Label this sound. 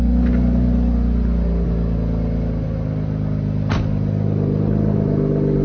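car engine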